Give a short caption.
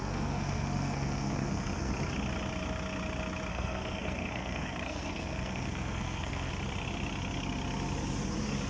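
Massey Ferguson 240 tractor's three-cylinder diesel engine running steadily under load, driving a wheat thresher through its PTO shaft, with a steady high hiss over the engine's drone.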